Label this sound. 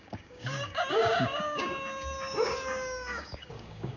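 rooster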